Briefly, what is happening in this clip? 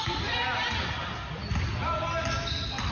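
Basketball game in a large gym hall: a basketball bouncing on the hardwood floor as it is dribbled, with repeated short knocks throughout, and players calling out to one another.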